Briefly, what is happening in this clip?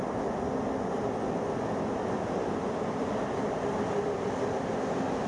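Chicago CTA Blue Line metro train running, a dense rumble heard from inside the car.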